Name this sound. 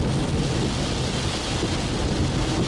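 rain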